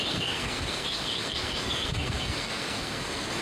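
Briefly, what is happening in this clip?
Outdoor ambience.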